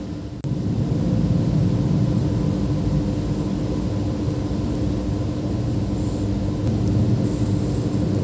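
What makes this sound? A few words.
background noise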